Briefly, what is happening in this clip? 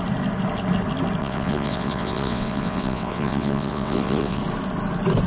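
River water splashing and dripping as a bamboo-framed scoop net and pole are worked in the shallows beside a wooden boat, over a steady low rumble.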